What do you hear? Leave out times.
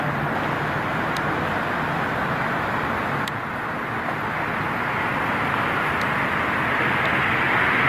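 Road traffic.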